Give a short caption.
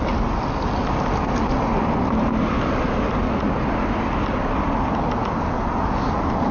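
Steady city road traffic heard from a moving road bike, with low rumble from wind and road on the bike-mounted camera's microphone.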